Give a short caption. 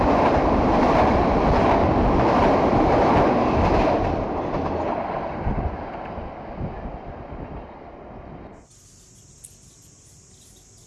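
Diesel-hauled container freight train.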